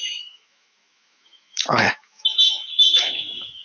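A faint, steady high-pitched whine that drops out for about two seconds and then returns, with a single spoken "okay" in the gap.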